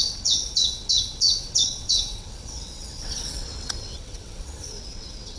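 A songbird singing a quick run of short, high, downward-sliding notes, about three a second, which stops about two seconds in; a faint click about three and a half seconds in.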